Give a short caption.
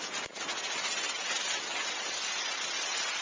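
Chakri (ground spinner firework) spinning and throwing sparks.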